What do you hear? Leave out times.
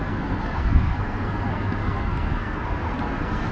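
Steady city traffic noise: the low hum of cars passing on a nearby road.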